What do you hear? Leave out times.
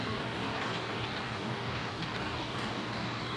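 HO-scale model freight train rolling past: a steady rushing of small metal wheels on the rails, with light clicking as the cars pass over the track.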